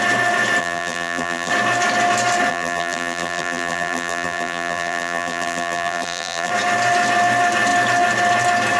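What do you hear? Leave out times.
Electric tomato strainer machine running with a steady motor whine as boiled tomato pulp is pressed through it and comes out as liquid purée.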